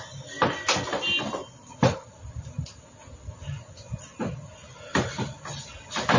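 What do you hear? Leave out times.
Irregular sharp clicks and metallic knocks of hands and tools working on a Hero Splendor Plus motorcycle engine.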